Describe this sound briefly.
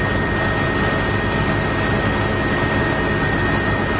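Helicopter in flight, heard from inside the cabin: a loud, steady drone of engine and rotor noise with a steady high-pitched whine over it.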